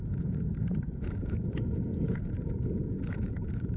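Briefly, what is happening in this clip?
Riding noise from a bicycle-mounted camera: a steady low rumble of wind and tyres on pavement.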